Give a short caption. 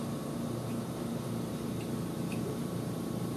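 Chewing a mouthful of creamy pasta salad, with a few faint wet mouth clicks, over a steady low hum.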